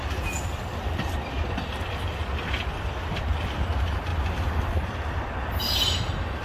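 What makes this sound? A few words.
passenger train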